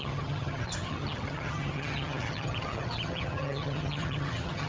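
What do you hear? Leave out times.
A brood of ducklings peeping: many short, high calls overlapping irregularly, over a low steady hum.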